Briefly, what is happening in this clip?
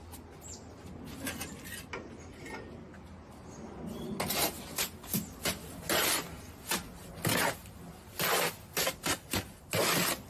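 Shovel scraping and knocking against a steel wheelbarrow tray while turning a dry mix of sand and white powder by hand.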